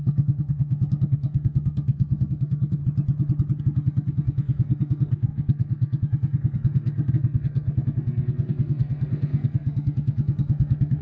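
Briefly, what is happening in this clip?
A 200cc Lifan single-cylinder four-stroke motorcycle engine idling steadily at a constant speed, with no revving.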